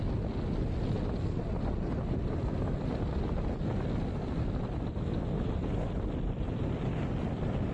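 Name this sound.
wind noise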